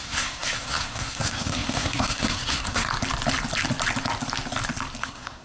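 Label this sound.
whisk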